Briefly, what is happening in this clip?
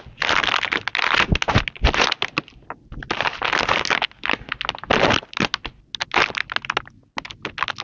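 Plastic packaging crinkling and crackling in irregular bursts as hands handle items, with sharp clicks from a small plastic lotion bottle.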